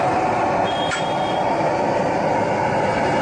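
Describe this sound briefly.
Steady loud rumbling noise of a roadside street-food stall and the street around it.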